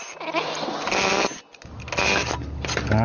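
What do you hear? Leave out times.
Impact wrench running in short bursts as it spins wheel lug nuts loose.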